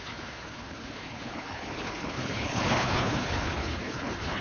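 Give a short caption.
GCI wooden roller coaster train running along its track.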